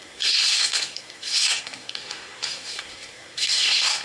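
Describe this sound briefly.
Half-serrated blade of a Victorinox SwissTool Spirit multitool slicing through newspaper, testing how sharp the edge is: several short swishing cuts.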